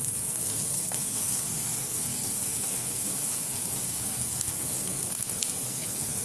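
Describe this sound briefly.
Chopped capsicum, peas and onion sizzling steadily as they sauté in butter in a nonstick pan, stirred with a wooden spatula.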